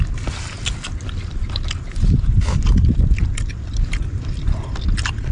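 People eating by hand: close chewing and mouth noises with scattered small clicks, and a few low thumps from about two seconds in.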